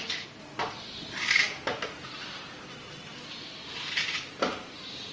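An apple being peeled with a hand peeler: a few short scraping sounds and several sharp clicks.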